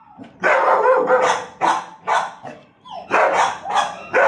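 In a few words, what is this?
dog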